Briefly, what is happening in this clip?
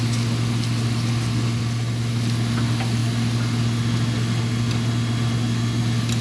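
Steady low machine hum, like a fan or air-conditioning unit running, with a few faint clicks of small metal parts being handled.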